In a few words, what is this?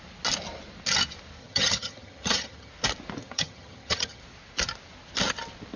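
hoe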